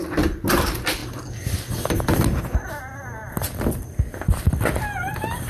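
A door knob turned and the door opened, with sharp clicks and knocks. A wavy squeak follows about halfway through, and a shorter squeak comes near the end.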